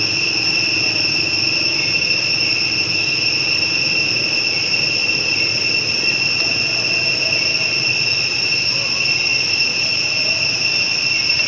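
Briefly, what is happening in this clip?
Steady, high-pitched insect drone: one unbroken shrill tone with fainter overtones above it.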